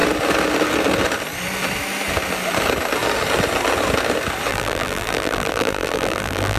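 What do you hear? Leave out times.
Countertop blender motor running steadily, blending mango, condensed milk and crushed ice into a shake.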